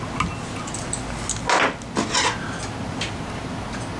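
Light handling sounds of fly tying: a few soft ticks, then short scraping noises about one and a half seconds in, the first the loudest, as lead wire wrapped on a jig hook is cut off and worked into place.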